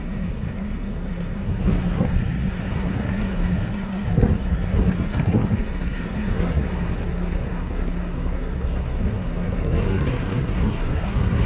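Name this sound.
forklift engine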